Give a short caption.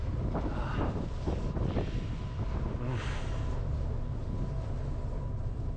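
Strong wind buffeting the microphone: a steady low rumble with gusts.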